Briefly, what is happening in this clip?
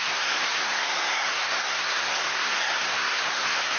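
Steady, even hiss of water with no pauses and a few faint ticks.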